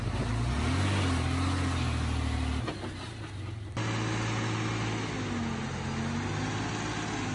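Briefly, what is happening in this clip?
Heavy diesel engine of an earthmoving machine running under load.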